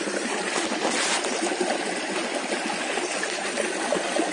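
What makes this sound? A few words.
stream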